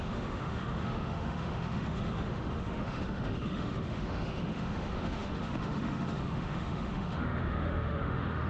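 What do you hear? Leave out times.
Dirt bike engine running as the bike is ridden, steady and loud throughout.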